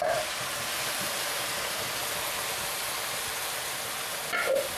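Skillet of sautéed mushrooms, green onions and garlic with freshly added diced tomatoes sizzling in olive oil: a steady hiss. Two brief clinks against the pan, one near the start and one near the end.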